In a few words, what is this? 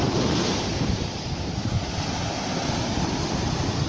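ocean waves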